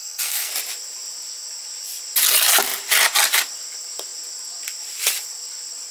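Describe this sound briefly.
Steady high-pitched chirring of insects, broken by scattered short scrapes and knocks.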